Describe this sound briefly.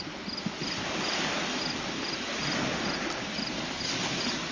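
Small lake waves washing onto the shore.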